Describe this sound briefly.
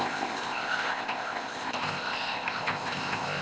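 A hand-held turning tool cutting a wooden chisel handle spinning on a treadle lathe: a steady scraping hiss of shavings coming off, broken off abruptly several times.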